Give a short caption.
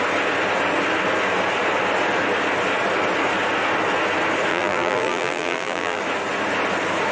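V-KOF electric wire stripping machine running steadily, its motor driving the feed rollers and slitting blade as scrap cable is fed through.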